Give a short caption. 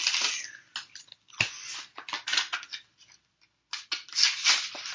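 Foil Yu-Gi-Oh booster pack wrappers crinkling and crackling in irregular bursts as the packs are handled.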